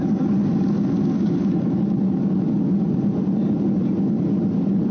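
Jet airliner engines and rushing air heard from inside the cabin during the climb after takeoff: a steady, loud, low drone.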